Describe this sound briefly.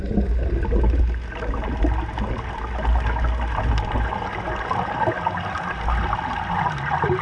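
Underwater sound through a camera housing on a speargun: a heavy low rumble of water rushing past, with scattered clicks and knocks.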